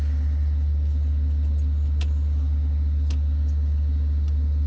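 Steady low drone of an idling diesel engine, with a couple of light clicks about two and three seconds in as wire connectors are pulled off the evaporator blower's terminals.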